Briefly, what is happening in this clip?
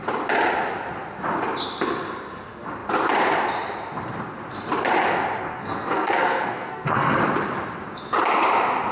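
Squash rally.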